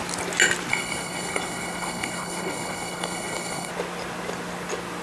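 A single light clink of a metal fork against a ceramic plate about half a second in, then faint room tone with a steady low hum.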